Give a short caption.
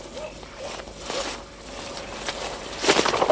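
Footsteps swishing through long grass.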